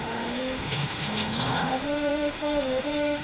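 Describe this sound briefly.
Marinated chicken frying in oil in a nonstick kadai on high heat, sizzling steadily.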